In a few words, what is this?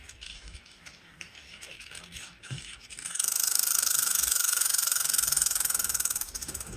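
red squirrel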